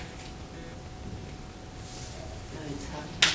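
Chalk tapping on a chalkboard, the last of a quick run of taps just after the start, then faint room noise with a brief sharp sound near the end.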